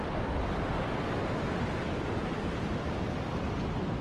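Ocean surf washing and foaming over lava rocks: a steady rush of whitewater.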